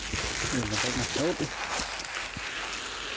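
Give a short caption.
Rustling of leaves and twigs brushing against the phone as it is carried through a jujube tree's low branches, with handling noise and a few sharp clicks.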